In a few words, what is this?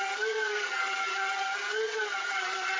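power tool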